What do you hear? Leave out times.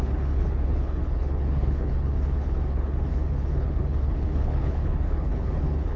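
Wind buffeting the microphone of a moving vehicle.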